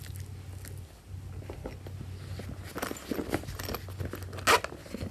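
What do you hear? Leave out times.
Hands working slime and a soft pink butterfly-shaped piece make crackling, sticky crunching sounds.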